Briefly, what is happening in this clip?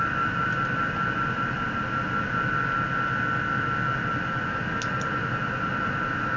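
Steady high-pitched whine over a constant hiss from an ultrasonic oscillation and measurement rig, a probe-driven container.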